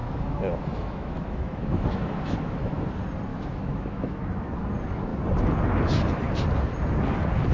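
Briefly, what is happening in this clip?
Street traffic ambience.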